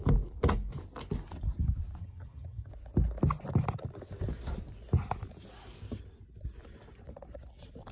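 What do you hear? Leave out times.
Irregular thumps, knocks and scrapes from the fold-down top bunk of a camper's bunk room being worked loose and lowered.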